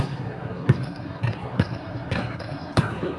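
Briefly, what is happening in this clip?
Basketballs bouncing on a hard court, many sharp bounces at irregular intervals, with people talking in the background.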